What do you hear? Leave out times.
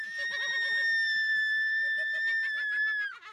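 A young woman screaming in fright.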